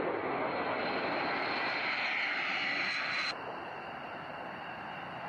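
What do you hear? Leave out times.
Eight TF33 turbofan engines of a B-52H Stratofortress at takeoff thrust as it lifts off: a loud jet roar with a high steady whine.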